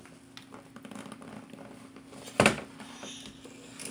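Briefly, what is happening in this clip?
Light knocks and taps of a folding baby saucer seat's metal frame and a baby's hands on a hardwood floor as the seat is dragged.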